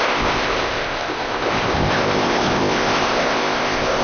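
Ocean surf: small waves washing onto a beach, a steady rush that swells a little louder about two seconds in.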